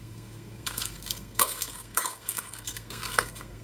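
Metal spoon clinking and scraping against a stainless steel mixing bowl while fried chicken wings are tossed in sauce. It starts about a second in as a run of irregular knocks and scrapes.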